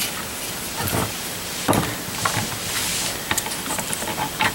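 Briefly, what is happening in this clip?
Scattered light clicks and knocks from parts of a radio-controlled truck being handled and fitted together.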